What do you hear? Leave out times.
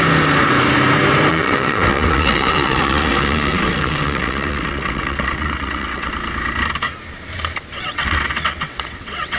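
Yamaha RS Vector GT snowmobile's four-stroke engine running under way.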